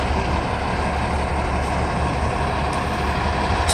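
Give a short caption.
A city transit bus running close by in street traffic.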